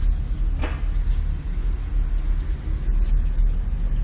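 Low, steady rumble inside an aerial cable-car cabin as it rides along its cable.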